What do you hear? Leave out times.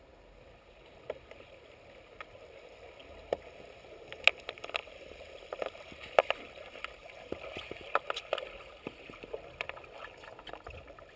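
Underwater pool sound during an underwater hockey game.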